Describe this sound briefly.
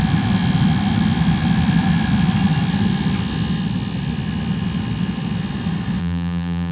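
Southwind Stewart-Warner 12-volt gasoline heater running.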